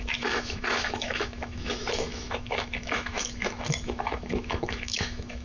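Close-miked chewing of a mouthful of crusty toasted sandwich with crispy chicken and onion rings: quiet, irregular crunches and wet mouth clicks.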